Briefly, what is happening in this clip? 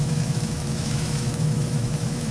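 A few light clicks of a metal spatula on a steel teppanyaki griddle.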